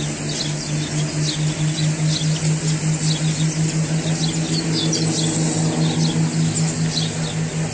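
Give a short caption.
Small birds chirping repeatedly over a steady low drone that pulses rapidly.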